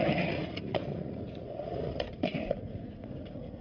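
Skateboard wheels rolling on concrete, with a short scraping grind of the trucks along a concrete ledge at the start. Several sharp clacks of the board hitting and landing come at the start, about a second in, and three in quick succession a little past two seconds.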